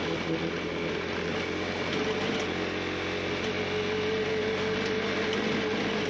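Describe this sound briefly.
Engine of an off-road vehicle running steadily as it is ridden down a rough dirt road, over a steady hiss of noise.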